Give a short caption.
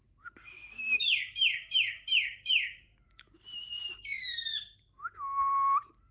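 Pet Alexandrine and Indian ringneck parakeets calling: loud, repeated bursts of rapid shrill notes, each dropping in pitch, mixed with a few rising whistles.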